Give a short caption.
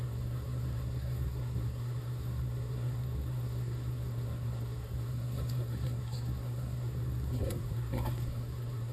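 Citroën Traction Avant 15 Six's straight-six engine running steadily at low speed in slow traffic.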